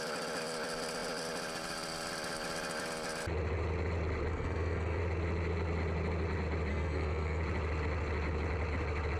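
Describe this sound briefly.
Small motorized-bicycle kit engines running while being ridden, in several clips cut together.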